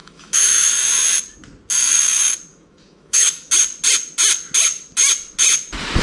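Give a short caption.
Bicycle rear-hub freewheel ratchet buzzing as the new wheel spins.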